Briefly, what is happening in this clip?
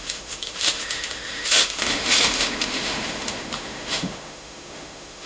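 A trading card pack being picked up and its wrapper torn open: a series of short crinkling rips.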